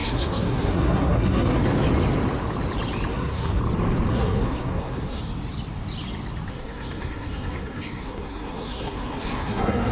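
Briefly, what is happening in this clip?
Island nature ambience.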